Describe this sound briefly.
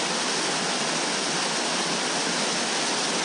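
Small waterfall pouring into a pool on a rocky mountain trout stream: a loud, steady rush of water.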